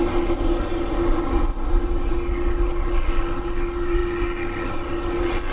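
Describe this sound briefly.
Boeing 787-9 jet engines whining steadily as the airliner taxis.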